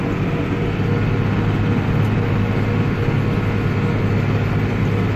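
Tractor engine running steadily under way on the road in a high gear, heard from inside the cab, an even drone with tyre and road noise.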